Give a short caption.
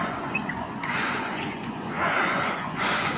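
Crickets and other insects chirping steadily: a rapid high-pitched pulsing trill.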